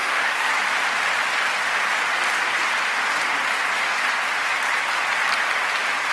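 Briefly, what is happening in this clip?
Large audience applauding steadily in an auditorium.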